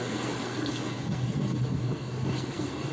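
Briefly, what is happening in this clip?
Water sloshing and trickling in a tub holding live-caught fish, over a steady low hum, with a few sharp knocks now and then.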